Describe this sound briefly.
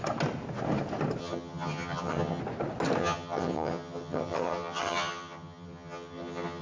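Plastic air box and rubber intake tube being pushed and clicked back into place by hand.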